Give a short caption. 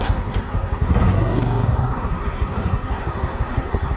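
Honda Super Cub C125's single-cylinder four-stroke engine and exhaust while riding.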